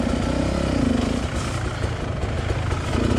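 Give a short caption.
Enduro dirt bike engine revving up and down under load, its pitch rising and falling again and again.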